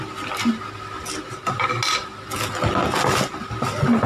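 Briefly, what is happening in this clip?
Small hard objects being handled, clinking and knocking: scattered clicks.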